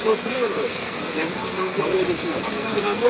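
Indistinct voices talking over a steady background hum.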